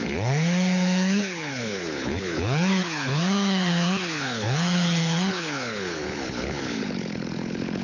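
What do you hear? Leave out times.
Top-handle chainsaw running in a tree, revved up and let fall back again and again while cutting limbs.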